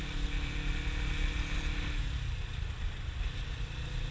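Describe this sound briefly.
Suzuki GS500E's air-cooled parallel-twin engine running under way, heard from the rider's seat over a steady rush of wind and road noise.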